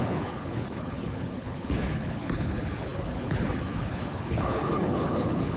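Bowling alley noise: a steady rumble of balls rolling down the lanes under crowd chatter, with sharp clacks of balls hitting pins about one and a half, two and three seconds in.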